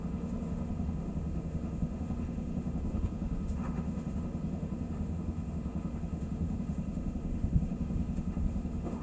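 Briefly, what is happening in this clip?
A steady low motor hum, like an engine running, with a few faint clicks and taps.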